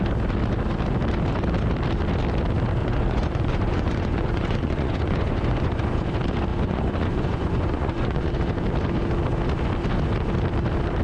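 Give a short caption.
1971 Evinrude Sportster 25 hp two-stroke outboard (OMC 22 cubic-inch twin) running at a steady speed, pushing a small aluminum boat along, with wind buffeting the microphone.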